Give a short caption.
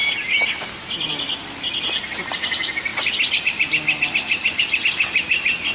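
Songbirds singing in the trees, a mix of chirps and warbled phrases.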